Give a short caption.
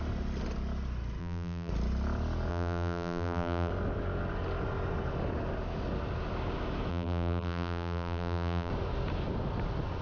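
Motor scooter's small engine running steadily while riding, under loud rushing wind noise.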